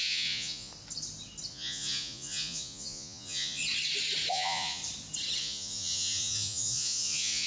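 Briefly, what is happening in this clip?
Many birds chirping and calling at once, the chorus swelling and fading in waves.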